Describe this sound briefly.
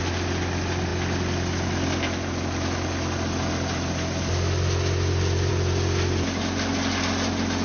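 Diesel tractor engines running steadily alongside a working threshing machine, a continuous mechanical drone.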